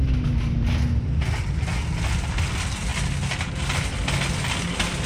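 Loud, continuous low rumble with irregular knocks and rustles, like the handling and walking noise of a handheld camera being carried.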